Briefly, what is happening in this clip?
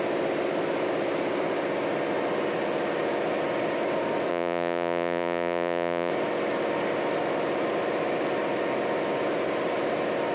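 Steady machine noise in a dyno bay: a constant rushing hum with a few faint tones that waver slightly in pitch, and no revving.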